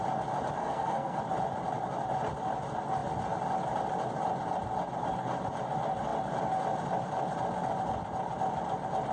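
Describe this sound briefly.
Steady machine hum with a constant tone, like a fan or small motor running, unchanged throughout.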